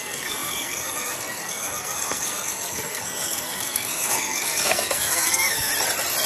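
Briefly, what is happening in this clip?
A WPL C24 1/16-scale RC crawler's small electric motor and gear drive whining, its pitch rising and falling as the truck crawls.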